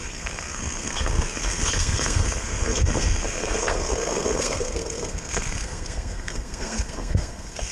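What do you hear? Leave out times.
Enduro mountain bike descending a rough dirt-and-rock forest trail at speed: steady tyre and trail noise with the bike rattling, and frequent irregular thuds as the wheels hit rocks and bumps.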